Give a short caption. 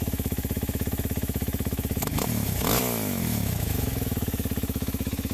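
Suzuki DR-Z400E single-cylinder four-stroke engine breathing through an aftermarket Rino Racing full exhaust. It idles steadily, is revved in about ten quick throttle blips that each rise sharply and fall back.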